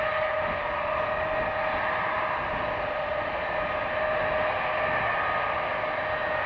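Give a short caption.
C-5A Galaxy's four General Electric TF39 turbofans running at taxi power: a steady high whine over an even rush of jet noise.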